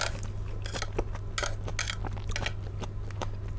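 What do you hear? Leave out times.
Metal spoon scraping and clinking against a plate of rice porridge: scattered sharp clicks.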